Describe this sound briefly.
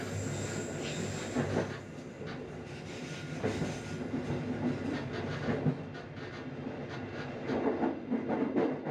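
Passenger train running along the line, the rolling noise of the coaches broken by a steady clickety-clack of wheels over the rail joints.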